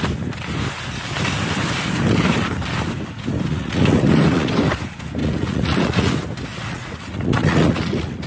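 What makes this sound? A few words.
skiing wind noise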